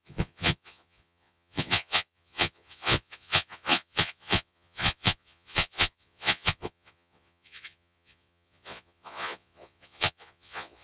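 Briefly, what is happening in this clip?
Staple gun fastening a foil-faced insulation strip to a log wall.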